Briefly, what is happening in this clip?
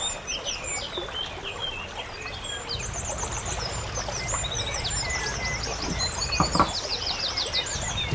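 Small birds chirping and trilling, with a few sharp knocks.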